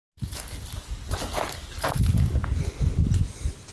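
Footsteps on dry, stony ground, with uneven low thuds and a few sharp crunches of dry grass and gravel underfoot.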